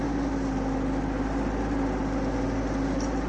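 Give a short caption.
Compact tractor engine running steadily at raised revs, pulling a finishing mower.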